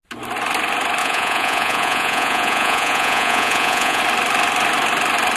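Film projector running: a steady, fast mechanical clatter that starts suddenly, with a single click soon after it starts.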